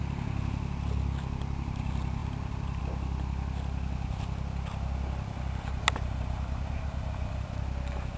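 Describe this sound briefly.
Farm tractor engines running steadily as they pull ploughs through a field, a continuous low drone. Four short, sharp clicks cut through it.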